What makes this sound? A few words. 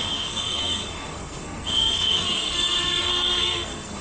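buzzer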